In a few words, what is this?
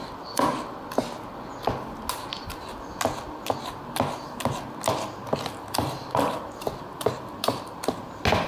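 spoon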